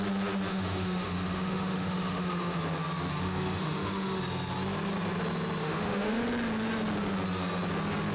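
X550 quadcopter's four Turnigy D2830 1000KV brushless motors and propellers humming in flight, recorded from the drone itself. The pitch wavers as the throttle changes, with a brief rise about six seconds in.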